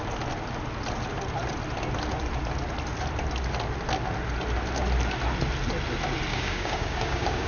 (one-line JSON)
{"title": "Norrmalm, Stockholm - Rain in Vasagatan", "date": "2016-08-04 17:00:00", "description": "Sound of rain through outer pipes\nSo de la pluja a través de canonades exteriors\nSonido de la lluvia a través de cañerias exteriores", "latitude": "59.33", "longitude": "18.06", "altitude": "23", "timezone": "Europe/Stockholm"}